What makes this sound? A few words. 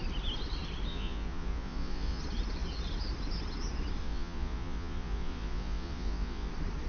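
white noise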